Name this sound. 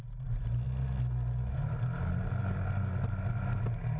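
UTV engine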